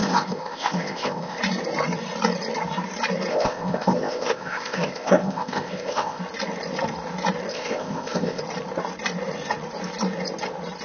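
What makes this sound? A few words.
milk squirts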